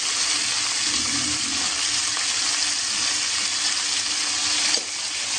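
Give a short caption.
Squid (calamari) rings sizzling steadily in olive oil in a frying pan.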